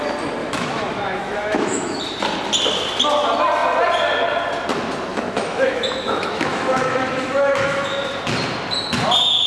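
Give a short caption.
Basketball game sounds in a large sports hall: a ball bouncing on the wooden court and sneakers squeaking sharply on the floor, with players' shouts.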